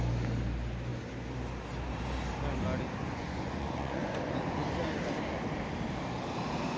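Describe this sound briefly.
Cars passing close by on a city road.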